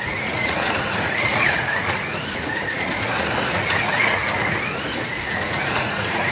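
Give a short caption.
Two stock, non-magnet slot cars, a Fly Martini Porsche 911 and a Scalextric Jägermeister Porsche 911, running on reduced power around a figure-eight slot-car track.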